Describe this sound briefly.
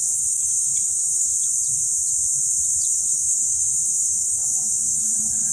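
Steady, unbroken high-pitched drone of an insect chorus in the trees, with a faint low rumble underneath.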